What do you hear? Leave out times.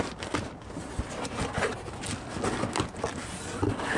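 Packing tape being peeled and ripped off a cardboard shipping box: a rapid run of crackles and scrapes of tape and cardboard.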